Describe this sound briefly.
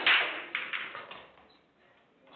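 Billiard balls clacking against one another as they are gathered and pushed together into a rack by hand, in two bursts of quick clicks.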